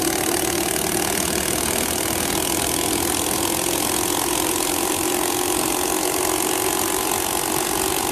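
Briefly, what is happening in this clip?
Coleman CT200U minibike's single-cylinder engine, fitted with a PWK 30 mm carburetor, running steadily while being ridden, with road and wind rush.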